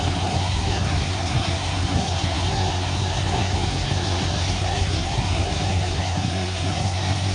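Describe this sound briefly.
Steady drone of engine-driven pumps running without a break, with the continuous hiss and splash of a high-pressure water jet blasting into wet sand.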